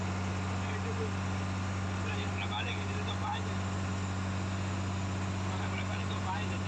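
Fishing boat's engine running under way with a steady low drone. Faint voices come through around two and a half seconds in and again near seven.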